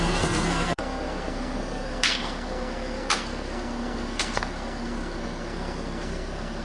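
A BMW car's engine idling steadily as its tyre rolls onto water-filled balloons. Four short sharp pops as the balloons burst, the last two close together.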